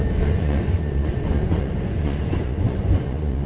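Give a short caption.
Maroon Hankyu electric train pulling out and rolling past: a steady rumble of wheels on rail with faint clicks.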